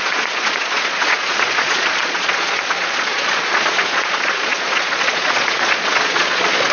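Crowd applauding steadily in a large arena, a dense patter of many hand claps.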